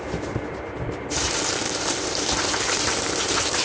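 Sweetcorn pakora batter frying in hot oil: a steady sizzle with fine crackles. It turns suddenly brighter and louder about a second in.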